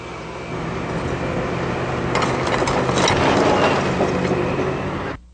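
Caterpillar hydraulic excavator engine running steadily while its boom pushes over a tree, with a burst of crackling and snapping of wood and branches about halfway through. The sound cuts off suddenly near the end.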